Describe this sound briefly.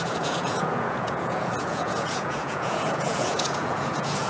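A paper lens wipe rubbing steadily across a blasted-finish steel test blank, spreading a coat of gun lubricant.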